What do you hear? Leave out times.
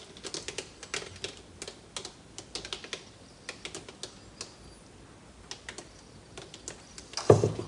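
Scattered light clicks and taps from handling and tilting a stretched canvas.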